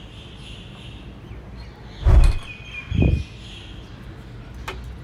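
Two dull thumps about a second apart, a little past halfway: a ceramic salt jar set down on a stone countertop. A faint high chirping lies underneath.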